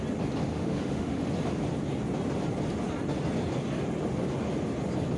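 Vintage BMT AB Standard subway car running along the line, heard from inside the car: a steady rumble of wheels on rail and car-body rattle, with the odd clack over the rail joints.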